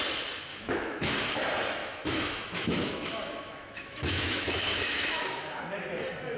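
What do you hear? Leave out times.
Barbells loaded with rubber bumper plates dropped onto the gym floor: four heavy thuds, each ringing on briefly.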